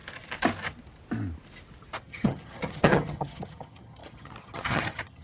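Several wooden knocks and thuds from an old wooden domestic ice box being handled, its doors and lid opened and shut; the loudest thud comes about two and a half seconds in.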